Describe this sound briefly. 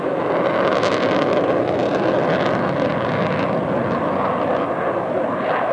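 Steady jet noise from an F-14 Tomcat's twin engines as it banks through a turn.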